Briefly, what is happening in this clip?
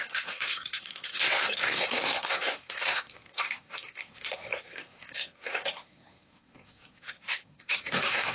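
Thick plastic MRE bag being cut open with a knife and its packets pulled out and handled: bursts of tearing, crinkling and rustling plastic with scattered clicks, broken by several short pauses.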